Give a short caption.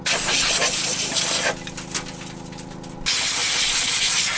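Compressed-air blow gun blasting dust out of the moisture meter and grain auger area of a John Deere combine's grain tank.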